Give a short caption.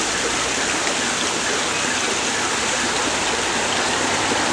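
A small creek running steadily, an even rush of flowing water.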